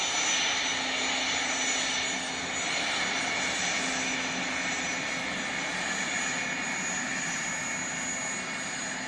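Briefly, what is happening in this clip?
Jet engine noise.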